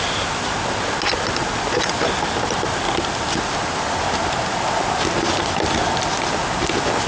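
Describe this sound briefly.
Scattered light clicks and taps of hose-clip pliers and gloved hands working a spring hose clip back onto a turbo intake hose, over a faint steady hiss.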